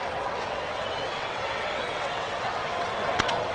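Baseball stadium crowd noise, a steady din of many voices in broadcast sound, with a single sharp crack of a bat hitting the ball about three seconds in, the contact that sends up a pop-up.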